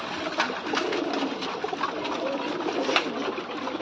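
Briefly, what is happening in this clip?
Several domestic pigeons cooing over one another in a continuous low warble.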